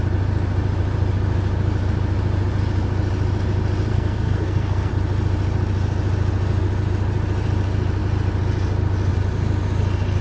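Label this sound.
motor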